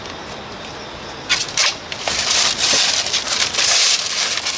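Crinkling and rustling with sharp irregular clicks, much louder from about one and a half seconds in, as an order of sundae is handled and packed at the stall.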